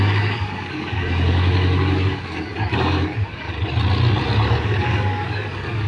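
Mahindra Arjun Novo tractor's diesel engine running loudly while it works a front loader, its revs rising and falling several times as the bucket is raised and emptied and the tractor backs away.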